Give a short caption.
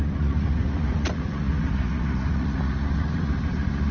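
A Ford 15-passenger van's engine idling steadily, with a few sharp clicks.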